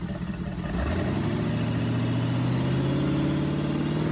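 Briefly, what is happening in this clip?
Freshly rebuilt Crusader 454 big-block marine V8 running on a test stand, with a steady pulsing idle.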